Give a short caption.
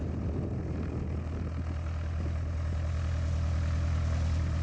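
Cessna 172 Skyhawk II's four-cylinder Lycoming engine and propeller idling steadily, heard close by, with a strong low hum that stays even throughout.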